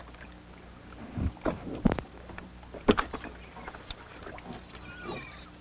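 Scattered knocks and clicks of a gill net, floats and fish being hauled over the side of a wooden boat, with the loudest knocks one to three seconds in, over a steady low hum.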